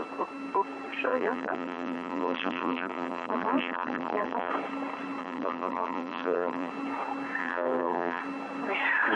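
Spacewalk radio loop: short exchanges of speech, thin and cut off at the top as over a radio link, over a steady hum that stops about eight and a half seconds in.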